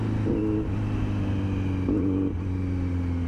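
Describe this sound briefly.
Kawasaki Z900's inline-four engine sputtering in three brief surges as the bike coasts and slows: the engine is misfiring and cutting out as the fuel tank runs dry, even with the throttle held.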